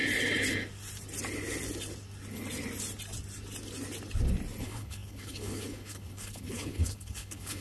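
Rubber-gloved hand twisting a loosened spin-on oil filter off an ATV engine: soft rubbing and scraping strokes about once a second, with a dull thump about halfway through, over a faint steady low hum.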